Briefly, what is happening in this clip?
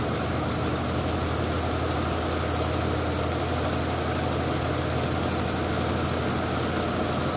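Electrolux Turbo 15 kg top-loading washing machine on its spin cycle, the basket spinning at speed with a steady motor hum and whir.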